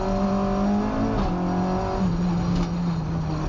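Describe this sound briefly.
F2000 Renault Clio Sport rally car's engine heard from inside the cabin at stage pace, the revs climbing and dropping over and over through gear changes and lifts.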